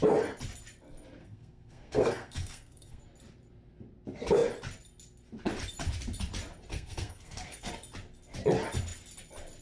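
Large dog barking, about four loud barks a couple of seconds apart with quieter noises between, while a bite pillow is held out of its reach overhead.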